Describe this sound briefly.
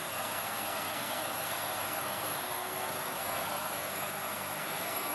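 New Holland T8.330 tractor's six-cylinder diesel engine running steadily under heavy load while pulling a reversible plough through the soil.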